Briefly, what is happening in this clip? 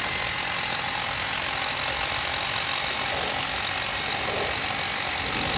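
Hammer drill boring into concrete, running steadily and without a break.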